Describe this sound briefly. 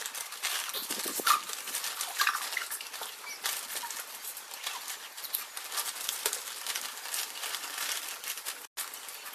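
Foil-lined plastic snack packets crinkling and rustling as hands rummage in them, with crunchy chips being eaten; a dense, irregular crackle.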